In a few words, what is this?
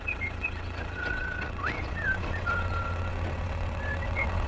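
tractor engine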